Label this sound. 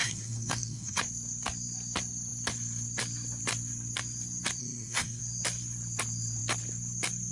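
hoe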